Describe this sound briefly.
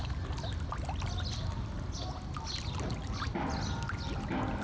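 A crowd of feeding fish churning at the water surface: continuous slapping, sloshing and small splashes over a steady low rumble.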